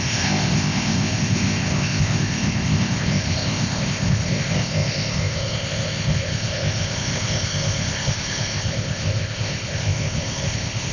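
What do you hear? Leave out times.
Ford 302 small-block V8 idling steadily on its first run with newly fitted FiTech throttle-body fuel injection.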